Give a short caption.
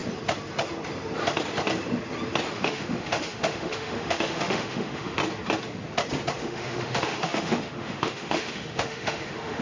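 Passenger train rolling over a level crossing with a steady rumble of running noise.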